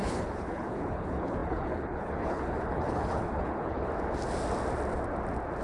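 Wind buffeting the microphone: a steady low rumble with no pitch to it.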